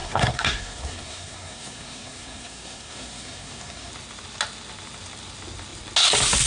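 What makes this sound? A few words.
frying meat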